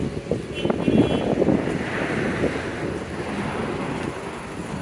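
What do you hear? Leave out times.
Urban street traffic.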